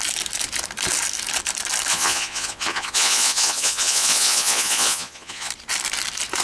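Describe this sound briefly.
Clear plastic wrapping crinkling and crackling as it is pulled off a folding knife.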